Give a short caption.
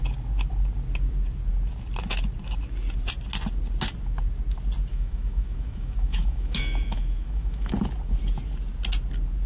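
Hard plastic and a circuit board handled and pried apart with a screwdriver as a Kyoritsu KEW MATE 2012RA clamp multimeter is taken apart: scattered sharp clicks and small knocks, a few of them louder.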